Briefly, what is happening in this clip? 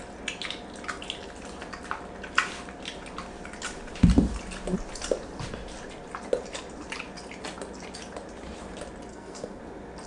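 A dog chewing raw meat: scattered wet smacking and clicking from its mouth.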